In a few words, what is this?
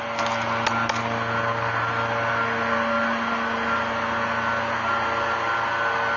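machine hum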